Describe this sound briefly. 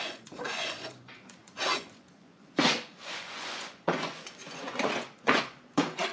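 Casting sand being worked into a wooden moulding flask and scraped level across its top: irregular gritty scrapes and rubs.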